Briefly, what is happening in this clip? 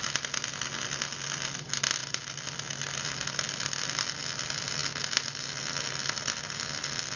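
Electric arc welding.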